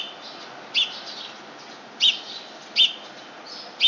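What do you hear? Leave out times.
Small songbirds chirping.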